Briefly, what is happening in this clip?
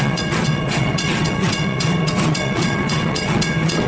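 A train rolling along: a steady low rumble with a fast, even clicking from the wheels and rails, and a few thin steady high tones over it.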